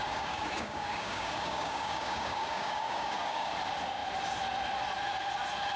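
Helsinki Metro M100 train running along the line, heard from inside the carriage: steady rumble and rail noise with a constant whine.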